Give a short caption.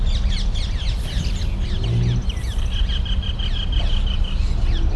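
Outdoor ambience of small birds chirping.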